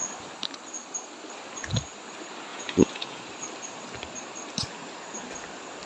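Footsteps on river rocks: a few dull thuds, the loudest about two and three seconds in. Behind them a faint high insect chirp repeats about twice a second.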